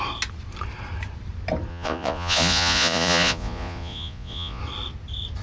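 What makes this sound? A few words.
cordless drill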